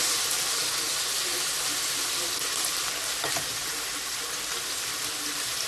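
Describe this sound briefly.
Chicken pieces sizzling in a Saladmaster stainless-steel skillet, frying without added oil in the fat and juices rendered from the chicken itself.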